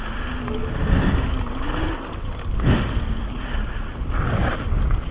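Steady rumble of wind buffeting a handlebar-mounted action camera's microphone and tyres rolling on a gravel trail as an e-bike rides along, with a faint wavering hum under it.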